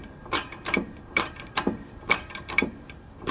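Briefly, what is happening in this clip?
Bench-top shop press working as a bearing is pressed onto an electric drill's armature shaft.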